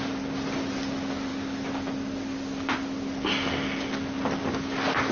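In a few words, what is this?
sofa movement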